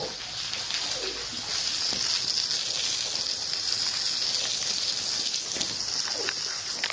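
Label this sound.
hose spray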